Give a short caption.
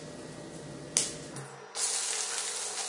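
Sliced onion and green chillies sizzling in hot oil in a nonstick pan, with a metal spoon clicking and scraping against the pan as they are stirred.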